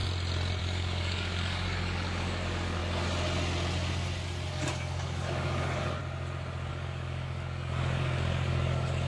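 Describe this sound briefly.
John Deere 5105 tractor's three-cylinder diesel engine running steadily under load as it pulls a disc harrow through soil.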